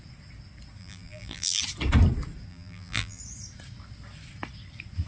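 Leaves and twigs of a longan tree rustling briefly about one and a half seconds in, as a fruit cluster is pulled from the branch, followed by a few faint clicks.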